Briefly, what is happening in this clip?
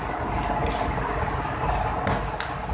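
Close-up eating sounds: wet chewing and mouth clicks as spaghetti is eaten, with a fork working in a paper tray.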